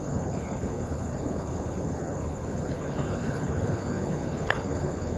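Steady low rumbling outdoor background noise, with one sharp click about four and a half seconds in.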